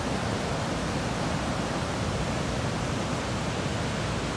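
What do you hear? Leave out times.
Waterfall in full spate: a loud, steady rush of falling and churning whitewater.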